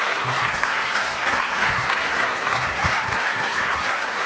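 Audience applauding steadily: many people clapping at once in a dense, even patter.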